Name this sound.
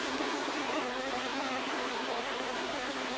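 river rapids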